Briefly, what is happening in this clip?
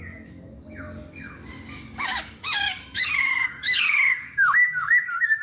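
A masked laughingthrush singing: runs of quick, falling whistled notes repeated in phrases.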